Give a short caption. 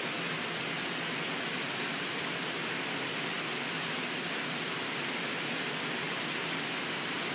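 Waterfall rushing: a steady roar of water pouring over a wide rock ledge, with no changes or other events.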